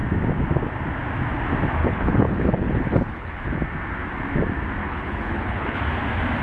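Jet engines of an Airbus A321 running as the airliner rolls along the runway, with the hiss growing a little brighter towards the end. Wind buffets the microphone throughout with gusty low rumbles.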